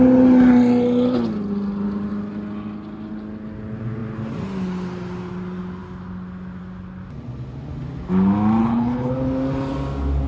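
Ferrari sports-car engine and exhaust at high revs. The note drops in pitch and fades about a second in, runs steadier for several seconds, then climbs sharply again near the end as the car accelerates.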